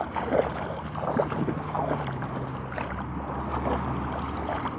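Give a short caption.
Shallow seawater sloshing and splashing around legs wading through it, in an uneven run of small splashes.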